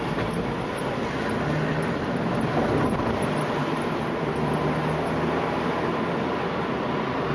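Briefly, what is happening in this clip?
Streetcar running close alongside, heard from inside a moving car over the car's steady road noise.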